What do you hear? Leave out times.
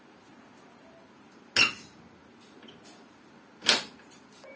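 Pages of a paper question booklet being handled and turned.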